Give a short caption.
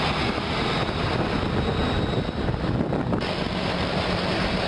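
Heavy truck diesel engine running at road speed, heard from a vehicle moving alongside, with steady road and wind noise on the microphone.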